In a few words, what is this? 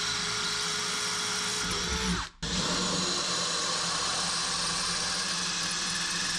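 drill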